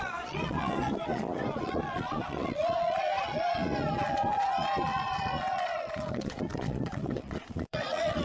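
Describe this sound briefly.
Several people shouting and talking over one another outdoors.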